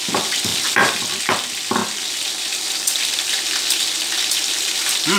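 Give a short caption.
Stone pestle knocking and grinding against a stone mortar (cobek and ulekan) as chili sambal is pounded.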